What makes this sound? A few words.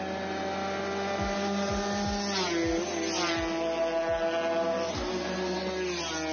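motorcycle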